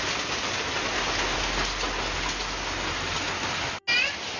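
Heavy rain falling steadily, loudly drumming on the low roof close overhead. It drops out for an instant about four seconds in.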